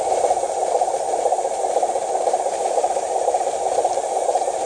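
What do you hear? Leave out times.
A small motor running steadily without a break, a constant mid-pitched mechanical noise.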